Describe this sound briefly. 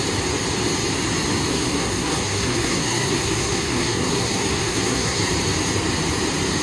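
Blackburn Buccaneer's twin Rolls-Royce Spey jet engines running on the ground, a steady high whine over a rumble.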